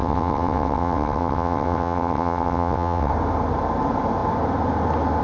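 River tug's diesel engine running with a steady low drone.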